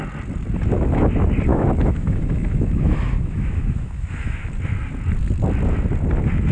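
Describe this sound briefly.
Wind buffeting the microphone while a mountain bike rolls down a rooty trail, with the rattle and knocks of the tyres and frame over the roots.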